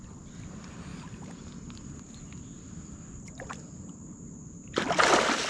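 A hooked gar splashing at the water's surface beside a kayak: one loud splash about five seconds in, lasting just under a second, over a low steady wash of water.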